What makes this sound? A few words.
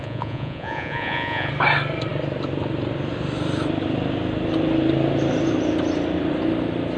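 rooster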